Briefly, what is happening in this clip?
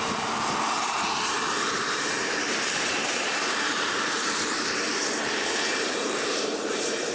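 Radio-controlled scale CH-53 helicopter's small gas-turbine engine whining steadily, together with the whir of its main and tail rotors, as the model flies low.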